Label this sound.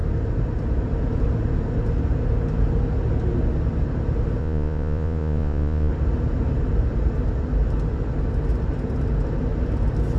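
car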